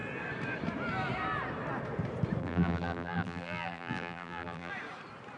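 Football players calling and shouting to each other across the pitch, many high-pitched voices overlapping, with one thud of a ball being kicked about two and a half seconds in.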